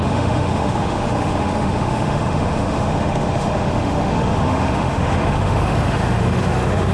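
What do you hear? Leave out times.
Detroit Diesel Series 60 engine of a 2001 MCI D4000 coach, heard from on board, running steadily.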